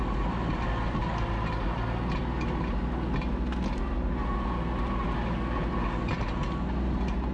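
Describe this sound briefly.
Kubota L2501 compact tractor's three-cylinder diesel engine running steadily under load while pulling a disc harrow through sod and roots, with occasional sharp knocks from the discs.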